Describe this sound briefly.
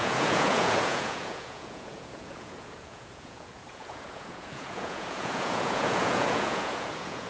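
Ocean surf washing up on a sandy beach.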